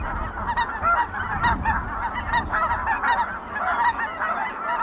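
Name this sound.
goose flock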